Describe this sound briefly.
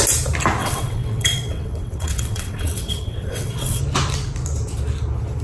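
Close-up eating of boiled crawfish: scattered wet mouth clicks and smacks from sucking and chewing, with shells being pulled apart, over a faint steady low hum.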